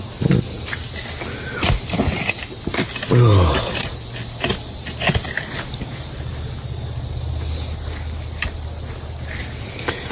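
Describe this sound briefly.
Steady high-pitched drone of cicadas, with scattered sharp knocks and scrapes of a short-handled digging tool working dirt and clay.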